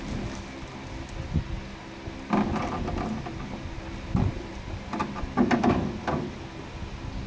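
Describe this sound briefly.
Clear plastic blister tray and plastic wrapping crinkling and rustling as they are handled, in several short irregular bursts over a faint steady hum.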